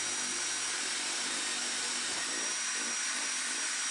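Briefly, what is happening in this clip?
DeWalt XR cordless drill boring a 7 mm hole through a wooden baseboard, running steadily at full speed with a thin high whine.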